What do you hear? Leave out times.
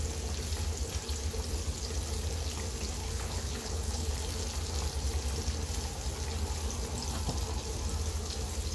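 Flour-dredged boneless chicken thighs frying in hot oil in a skillet: a steady sizzle with many fine crackling pops, over a low steady hum.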